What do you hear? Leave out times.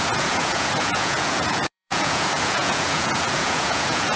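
Waterfalls rushing.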